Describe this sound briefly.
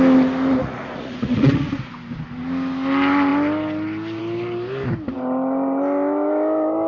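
2018 Porsche 911 GT3's four-litre naturally aspirated flat-six engine running hard.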